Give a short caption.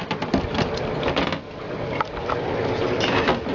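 Scattered clicks, knocks and rubbing from handling a computer case and its large CPU cooler while test-fitting it, over a steady hum.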